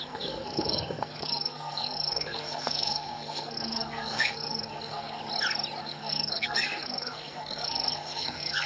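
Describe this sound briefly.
Evening bush chorus of insects.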